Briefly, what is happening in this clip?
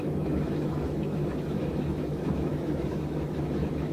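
AEG Öko-Lavamat 88840 front-loading washing machine turning its drum through water during the fabric-softener rinse: a steady motor hum with water sloshing and a few faint ticks.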